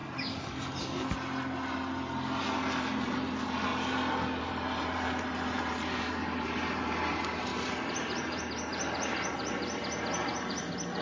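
A steady motor drone. About two-thirds of the way in, a fast, even run of short high chirps starts, about four a second.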